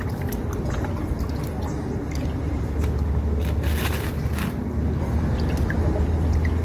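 Hands washing skinned fish in a basin of water: irregular sloshing, squishing and splashing, busiest about four seconds in, over a steady low rumble.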